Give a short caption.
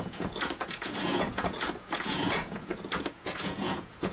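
Antique metal shaper running, its ram stroking back and forth in a steady, rhythmic clatter as the tool takes a fine cut along a steel plate.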